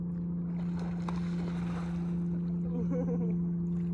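A steady low hum holding one pitch, like a motor running at constant speed, with a brief faint voice about three seconds in.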